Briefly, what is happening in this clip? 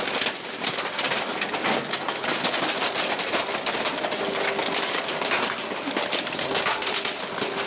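Spiked compaction roller of a Bergmann Roll-Packer RPM 7700 rolling over mixed garbage in an open container, with continuous crackling and crunching as plastic and packaging are crushed, over a steady machine hum.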